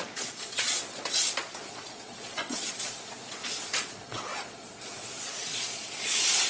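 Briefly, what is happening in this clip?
Paper sheets rustling and being handled: a string of short rustles and scrapes.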